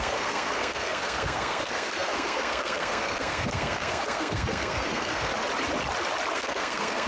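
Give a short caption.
Muddy creek water rushing through a breach opened in a beaver dam: a steady churning, gurgling flow as the dammed water drains out.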